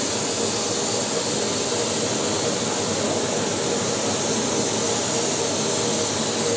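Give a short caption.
Gravity-feed air spray gun hissing steadily as it sprays paint onto a car body.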